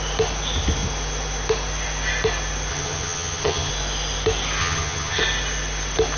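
Computer mouse clicking about seven times at roughly one-second intervals, each click placing a new anchor point with Illustrator's pen tool, over a steady low electrical hum and hiss.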